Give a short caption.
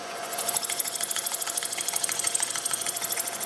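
Milling machine end mill cutting a helical flute into a clear plastic rod turning in a dividing head.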